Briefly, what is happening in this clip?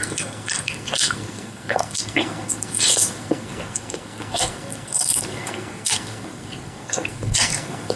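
Close-miked chewing of spicy noodles, many short wet mouth noises following one after another.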